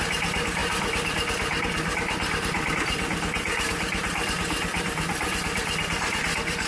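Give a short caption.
A small engine running steadily at an even idle, its rapid firing pulses unchanged throughout.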